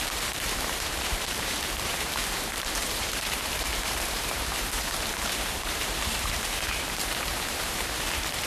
A light rain falls in a tropical forest of Reunion Island (near St Rose), with many sounds of drops hitting leaves, trunks, etc.
Recorded with : Zoom H1 stereo mic (1st gen)